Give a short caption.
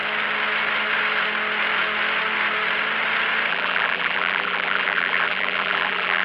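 Drone motors and propellers whirring steadily, heard up close from the drone's own camera, with a steady hum of several pitches over a broad rushing noise.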